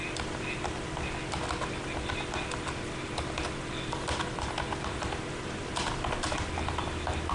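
Typing on a computer keyboard: irregular key clicks, with quick runs of keystrokes near the end, over a steady low hum.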